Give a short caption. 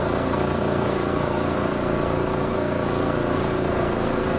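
Electric stud drive tool running a reactor vessel head stud back into its threads: the drive motor and gearbox give a steady hum of several held tones.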